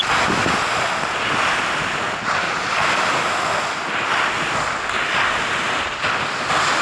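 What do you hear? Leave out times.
Continuous wash of surf and water splashing as swimmers wade and swim through the waves.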